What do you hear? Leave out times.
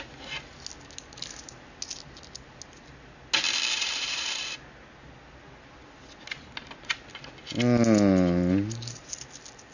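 Aluminium one-yen coins clicking and clinking as they are picked up and dropped onto a desk by hand.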